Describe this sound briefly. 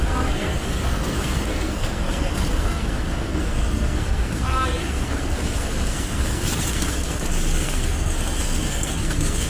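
City street traffic: cars and buses running along the road.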